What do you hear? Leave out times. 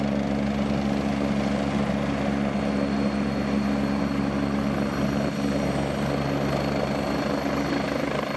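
Agusta A109E Power twin-engine helicopter running with its main rotor turning as it taxis: a loud, steady mix of rotor beat and turbine roar.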